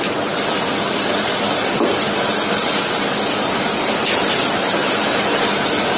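Besan pakoda batter frying in hot oil in a kadhai: a steady sizzle, with a few light clinks of steel spoons as more batter is dropped in.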